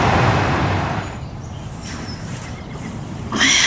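Steady distant city traffic hum that fades out about one and a half seconds in, then near the end a woman's short groan as she wakes.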